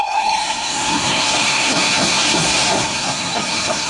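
Small saddle-tank steam locomotive giving a whistle blast that stops about a second in, then chuffing as it pulls its train, exhaust beats at about four a second over a steady steam hiss.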